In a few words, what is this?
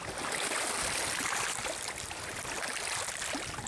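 waves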